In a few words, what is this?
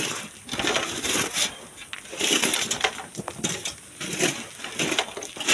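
stones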